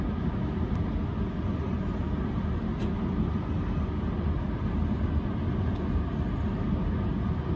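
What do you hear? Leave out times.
Electric commuter train running on the Semboku Rapid Railway line, heard from inside the driver's cab.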